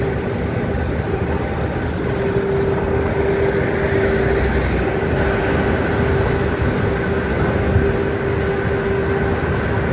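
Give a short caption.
Steady city street noise.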